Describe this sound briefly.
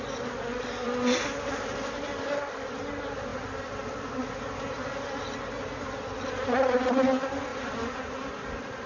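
A honey bee colony humming steadily from an open hive, a layered drone that swells and fades as bees pass close. A few light knocks cut through it.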